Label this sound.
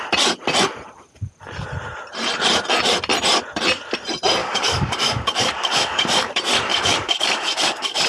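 hoof rasp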